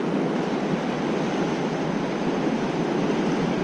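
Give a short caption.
River rapids rushing over rocks: a steady, even rush of water.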